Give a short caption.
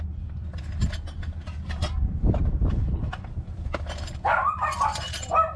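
Metal hand tools clinking and knocking in scattered, irregular strikes over a steady low hum.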